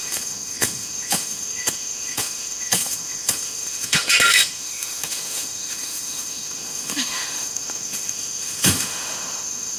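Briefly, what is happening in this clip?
Sharp, irregular chops of a machete cutting into soil and roots around a giant taro corm.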